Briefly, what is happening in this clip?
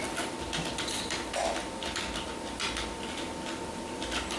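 Computer keyboard typing: faint, irregular keystroke clicks in short runs and single taps, over a faint steady hum.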